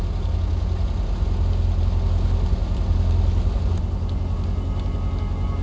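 Classic open-top car's engine idling with a steady low rumble, heard from close up on the car itself.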